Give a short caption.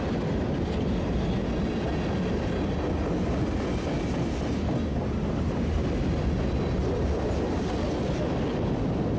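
Freight train of tank cars and boxcars rolling past close by: a steady, loud rumble of steel wheels on the rails with clickety-clack over the rail joints.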